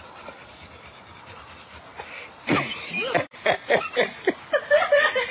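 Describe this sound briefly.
Rottweilers barking in play.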